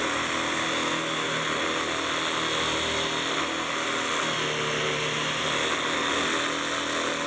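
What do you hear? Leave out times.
Canister vacuum cleaner running steadily with a motor hum, its tone shifting as the nozzle is pushed over the carpet.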